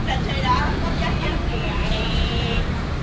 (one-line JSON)
{"title": "新社區果菜市場, Taichung City - Traditional market", "date": "2017-09-19 07:59:00", "description": "Walking in the traditional market, vendors peddling, traffic sound, Binaural recordings, Sony PCM D100+ Soundman OKM II", "latitude": "24.24", "longitude": "120.81", "altitude": "438", "timezone": "Asia/Taipei"}